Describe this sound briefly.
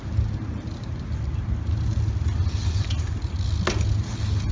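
BMX bike rolling over concrete.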